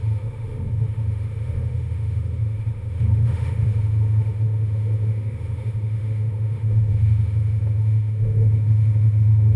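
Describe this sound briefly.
Steady low rumble on the open deck of a moving passenger ferry.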